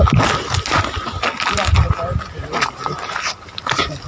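Footsteps on a rocky, gravelly trail, irregular, with a brief voice just after the start.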